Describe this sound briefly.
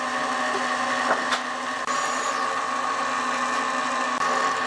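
A few light knocks.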